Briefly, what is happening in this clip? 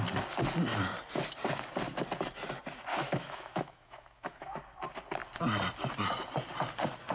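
Film sound of a fight on the ground: irregular thuds and scuffling with wordless grunts and cries.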